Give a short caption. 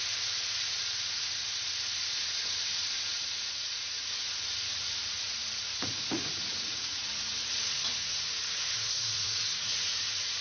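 Water spinach sizzling in hot oil in a stainless steel wok, a loud, steady hiss from greens just dropped into the oil.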